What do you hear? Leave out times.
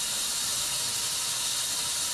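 Corded electric drill spinning up and running steadily while it drives the whiteboard eraser's carriage mechanism. The drill stands in for the underpowered drive motor.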